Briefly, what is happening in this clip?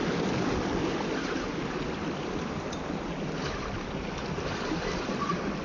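Surf washing and breaking over jetty rocks, with wind buffeting the microphone.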